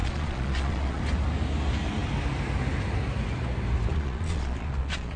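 Street traffic: a steady low rumble of passing cars, with a few light clicks scattered through it.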